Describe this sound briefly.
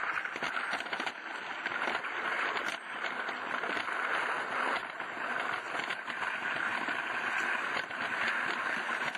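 Roundhouse Millie live-steam garden-railway locomotive running on the track.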